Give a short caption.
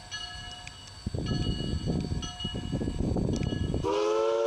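Steam locomotive working.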